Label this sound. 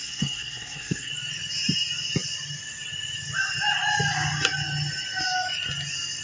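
rooster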